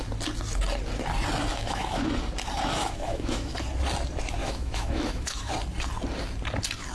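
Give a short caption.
A person biting and chewing refrozen ice close to the microphone.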